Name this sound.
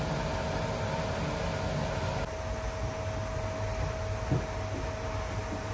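extractor fan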